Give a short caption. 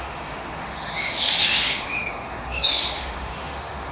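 Songbirds singing and chirping, many short trills and calls, over a faint low background rumble.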